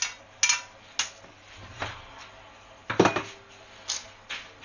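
Kitchen clatter of dishes and utensils: a scattering of separate clinks and knocks. The loudest is a cluster about three seconds in, with a short ring after it.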